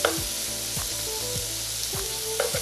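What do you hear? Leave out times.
Small boiled potatoes sizzling in a nonstick pan of melted butter, oil and sugar while a spatula turns them.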